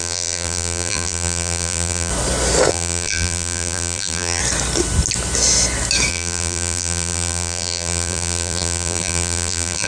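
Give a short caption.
A metal spoon clinking and scraping against a ceramic soup bowl and plate, with short ringing clinks scattered through, and close-up chewing of mouthfuls between them.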